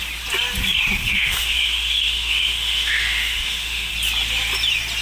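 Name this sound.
chicken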